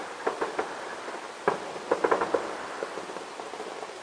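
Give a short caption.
Distant aerial fireworks.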